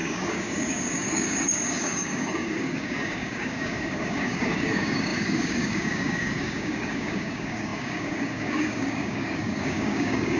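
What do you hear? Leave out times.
Double-stack intermodal container train rolling past.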